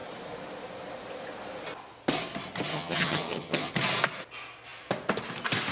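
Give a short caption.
Steady kitchen noise.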